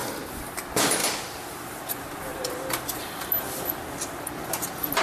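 Sharp metallic clicks and clinks of hand tools on the 8 mm bolts of a Hero Passion Pro BS6 engine's magneto-side cover as they are loosened, several separate strikes spaced a second or two apart.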